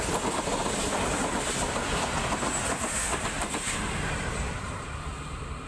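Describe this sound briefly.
Pakistan Railways HGMU-30 diesel locomotive sounding its horn in two long blasts over a low engine rumble.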